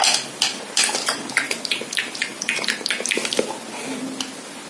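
Quick, irregular series of wet mouth clicks and lip smacks: a person making pretend munching sounds for a doll eating.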